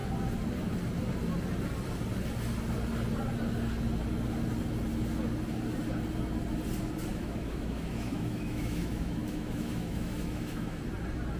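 Supermarket ambience: the steady, low droning hum of open refrigerated display cases, with faint voices of shoppers in the background.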